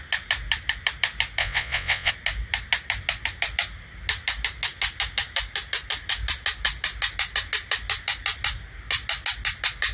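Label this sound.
paintbrush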